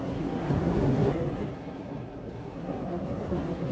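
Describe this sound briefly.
Sea waves washing in slow swells.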